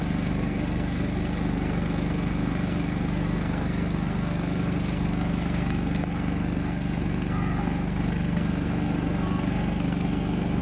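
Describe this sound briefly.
An engine idling steadily: a constant low hum and rumble.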